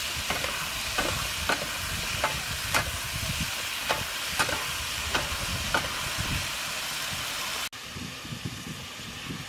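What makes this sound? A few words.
stir-frying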